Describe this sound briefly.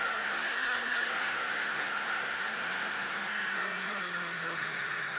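Motorcycle engine heard from on board.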